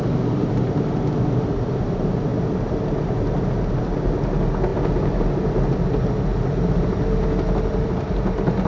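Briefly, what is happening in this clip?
Rotating brushes and cloth curtains of a drive-through car wash scrubbing over a car, heard from inside the cabin as a steady low rumble with a constant machine hum.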